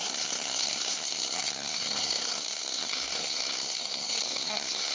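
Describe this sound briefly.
YesWelder DP200 MIG welder running a continuous weld bead on 1/8-inch steel, powered from a 110-volt outlet in standard (non-pulse) mode.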